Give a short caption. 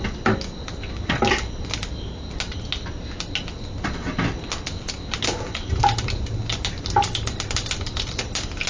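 Mustard seeds popping and spluttering in hot oil.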